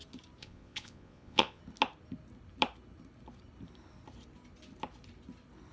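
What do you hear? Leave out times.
Kitchen knife chopping through a stack of cheese slices, the blade knocking on a plastic cutting board in irregular taps.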